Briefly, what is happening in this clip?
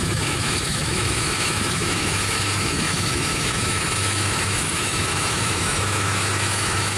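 SOOSAN STD14E top-hammer crawler drill rig drilling rock with its TD45 hydraulic drifter over the running engine. The sound is loud and steady, with a constant low hum under it.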